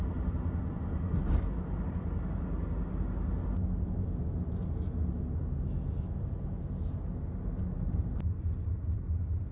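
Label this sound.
vehicle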